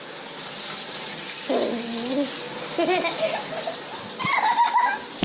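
Tap water running into a sink, a steady hiss, with a few short wordless voice sounds about one and a half, two and a half and four and a half seconds in and a sharp knock near the end.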